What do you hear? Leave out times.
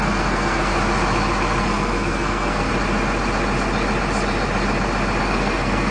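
Case CX330 excavator's Isuzu six-cylinder turbo diesel engine running steadily, heard from inside the cab.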